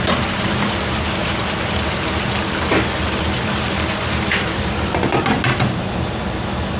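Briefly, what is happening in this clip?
Pork belly cubes frying in a pan while a wooden spatula stirs them, with scattered knocks and scrapes of the spatula against the pan.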